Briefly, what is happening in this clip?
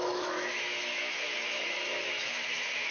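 A 10-inch radial arm saw switches on suddenly and runs steadily while its blade cuts through a wooden board.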